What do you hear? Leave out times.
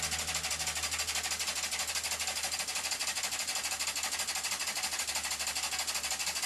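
Homemade steam engine running fast on 20 psi of steam, beating in a rapid, even rhythm with a hiss of escaping steam.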